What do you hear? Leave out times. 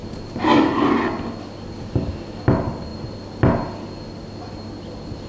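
Knife and hands working rolled cinnamon-roll dough on a wooden cutting board.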